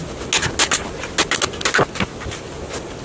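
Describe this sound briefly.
A cordless brad nailer firing brads into a cedar frame.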